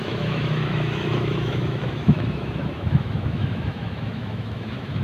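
Road traffic: car and motorcycle engines running steadily. Two short thumps come about a second apart near the middle.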